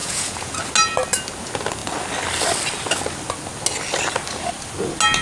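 Hands rubbing flour together with oil and salt in a bowl, working the oil into the flour for paratha dough. A soft rustling is broken by sharp metallic clinks that ring briefly: three close together about half a second in and one near the end.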